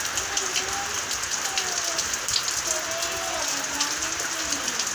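Steady light rain falling on the ground and roof, an even hiss with many small drop ticks.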